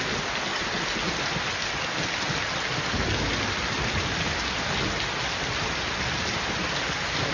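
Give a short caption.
Steady rain falling on leaves and a wet paved yard.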